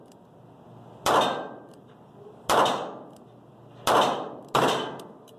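.38 Special snub-nose revolver fired four times, the shots about a second and a half apart with the last two quicker together. Each shot echoes off the walls of the indoor range.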